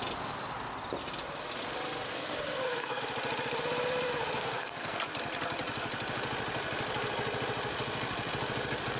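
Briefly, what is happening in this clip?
Honda C90's small air-cooled four-stroke single-cylinder engine running steadily after a cold start, running again now that the carburettor has been cleaned and a sticking float needle freed.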